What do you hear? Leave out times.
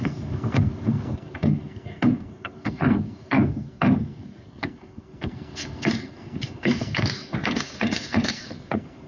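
Pneumatic nail gun firing nails through OSB sheathing into the wall framing.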